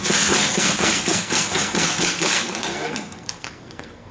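Rapid tapping, about six sharp strikes a second for about three seconds, then dying away.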